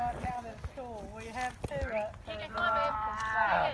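Several people talking at a distance, voices coming and going, with a longer stretch of one voice near the end.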